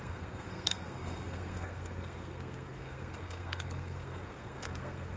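A few small sharp clicks of a mirrorless camera body and its kit lens being handled, their plastic caps coming off for mounting, over a steady low background hum.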